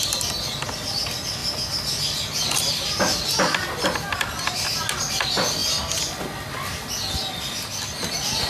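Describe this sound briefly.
Scattered sharp plastic clicks and knocks from hands refitting the mass airflow sensor connector and air intake parts in a car engine bay.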